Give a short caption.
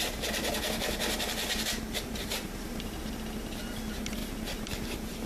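Paintbrush scrubbing acrylic paint into canvas: rapid scratchy back-and-forth strokes of bristles on the canvas weave.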